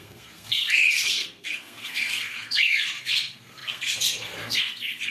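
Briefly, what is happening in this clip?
A flock of budgerigars chattering and chirping in a dense, continuous warble of short calls.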